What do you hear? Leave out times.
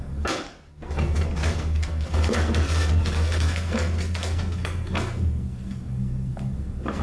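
Metal transmission parts clinking and clattering as they are handled and set down during a THM-125C teardown.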